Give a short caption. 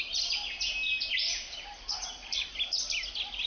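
Many songbirds chirping and trilling at once, their short high calls overlapping and coming and going in waves.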